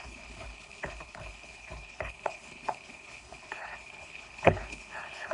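Scattered soft taps, slaps and brushing sounds of hands meeting each other and clothing while signing, with a louder slap about four and a half seconds in. A faint steady high hum lies underneath.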